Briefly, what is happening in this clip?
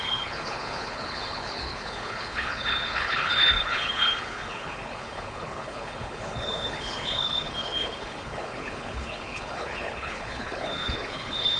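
Wild turkey gobbling.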